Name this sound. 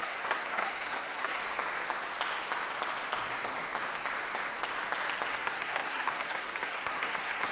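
applause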